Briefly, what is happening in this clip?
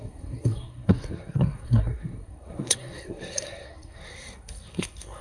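Scattered light clicks, taps and rustles of hands working behind a car's pedals, starting a nut onto the pedal box's bottom stud by hand.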